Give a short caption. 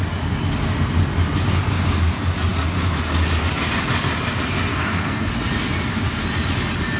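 Double-stack container train's well cars rolling past.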